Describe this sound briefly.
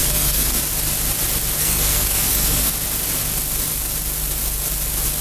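Steady hiss with a low hum from an old film soundtrack, with no programme sound.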